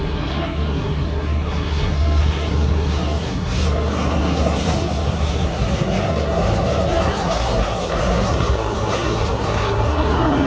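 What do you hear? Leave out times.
Radio-controlled Seagull Extra 300 model aerobatic plane flying overhead, its engine and propeller making a steady drone.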